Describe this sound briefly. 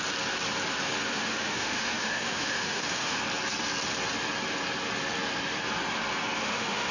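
Vacuum cleaner running steadily through its hose and curved handle, with a steady motor whine and a scatter of quick clicks and rattles as small plastic beads are sucked up the hose.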